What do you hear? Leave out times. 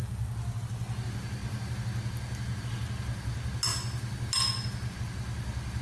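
Metal spoon stirring flowers in water in a glass.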